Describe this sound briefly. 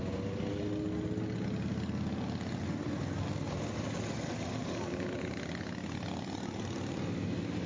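A long column of motorcycles, mostly cruisers, riding past in a continuous stream, their engines running together in a loud, steady drone. The pitch of individual bikes rises and falls as they pass.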